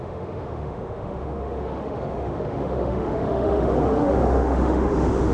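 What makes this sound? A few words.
car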